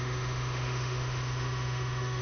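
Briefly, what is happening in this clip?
A steady low electric hum with several fainter steady tones above it, over a constant wash of moving water.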